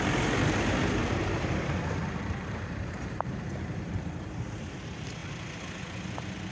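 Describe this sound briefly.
Road vehicles going by.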